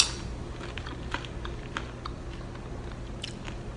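A person chewing chocolate-coated candy popcorn, faint, with one sharper bite click about a quarter second in and small scattered clicks after.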